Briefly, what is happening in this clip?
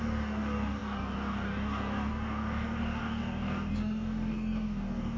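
Compact tractor engine running steadily while the tractor is driven.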